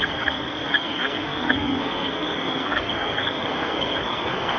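A chorus of frogs calling at night: a steady, high, pulsing trill with scattered shorter chirps over it.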